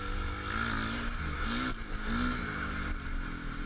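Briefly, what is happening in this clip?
Motocross bikes on track: dirt-bike engines revving, their pitch rising and falling again and again, with several engines overlapping at times.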